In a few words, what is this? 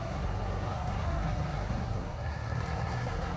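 truck engine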